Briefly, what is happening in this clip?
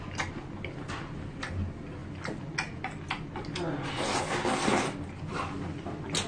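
A man slurping and chewing spicy jjamppong noodles.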